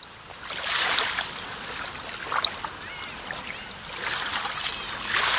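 Ocean surf washing on the beach, coming in soft swells that rise and fall every second or two.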